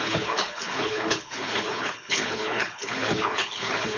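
Hand-held stick (immersion) blender running in a glass jar of thick homemade tomato ketchup, blending in added water. The motor's hum dips and comes back about once a second as the blender is worked up and down through the sauce, with a few short clicks.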